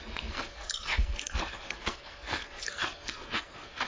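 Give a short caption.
A person chewing mouthfuls of matcha-dusted shaved ice: a dense, steady run of crisp crunches and cracks as the ice breaks between the teeth.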